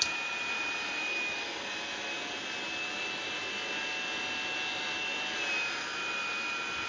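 Hairdryer running steadily, a rush of air with a thin steady whine from its motor, blowing hot air onto a LiPo battery's sticker to soften the glue. The whine dips slightly about five and a half seconds in, and there is one small click just after the start.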